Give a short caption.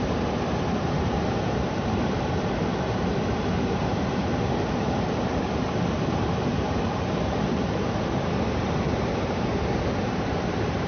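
Small two-tiered waterfall pouring over a rock ledge into a shallow pool: a steady, even rush of falling and splashing water.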